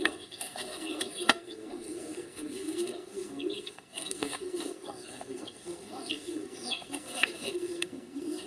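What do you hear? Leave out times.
Chickens clucking in a low, wavering murmur.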